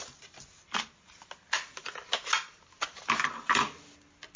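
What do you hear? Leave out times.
Cardstock rustling and sliding on a craft desk, with clicks and knocks as an ink pad case is handled.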